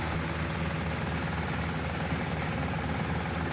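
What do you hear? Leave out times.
Compact combine harvester running while cutting wheat: a steady low engine drone with a rapid, even pulse and a steady whine above it from the working machinery.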